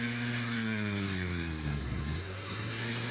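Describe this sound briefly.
Engine of a loaded Daihatsu Delta lorry stuck in mud, running steadily.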